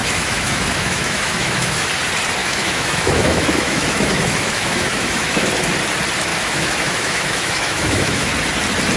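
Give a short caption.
Steady heavy rain with several low rolls of thunder.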